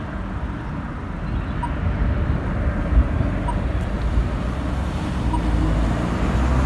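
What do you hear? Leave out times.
Road traffic.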